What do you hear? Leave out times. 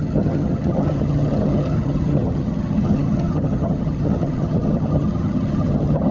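Motorcycle engine running under way close to the microphone, its revs rising and falling as the bike rides along a dirt track.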